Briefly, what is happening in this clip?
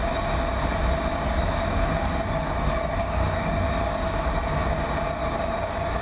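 Inside an F-16 fighter's cockpit in flight: a steady roar of jet engine and rushing air with a few constant whining tones.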